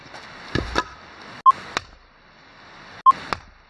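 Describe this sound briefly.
Splitting axe striking rounds of firewood on a chopping block: sharp cracks, some in quick pairs.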